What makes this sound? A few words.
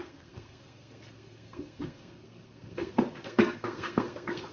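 dog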